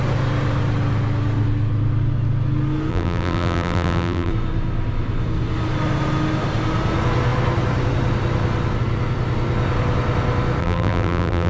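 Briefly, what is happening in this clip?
Heavy truck's diesel engine running at low speed while the rig manoeuvres. Its pitch rises and falls slightly with the throttle.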